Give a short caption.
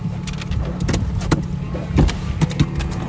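Boat motor running steadily as the boat trolls.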